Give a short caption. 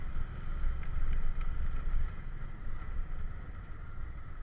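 Small motorcycle engine running steadily while riding over cobblestones.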